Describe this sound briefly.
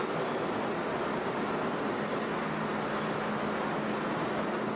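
R32 subway train pulling out of an underground station.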